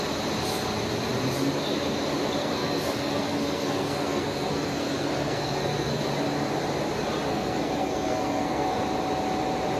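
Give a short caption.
A locomotive coupled to the train runs steadily close by.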